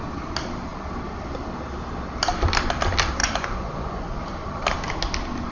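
Computer keyboard and mouse clicks while working in modelling software: a single click early on, then a quick run of clicks between about two and three and a half seconds in and a few more near the end, over a faint low hum.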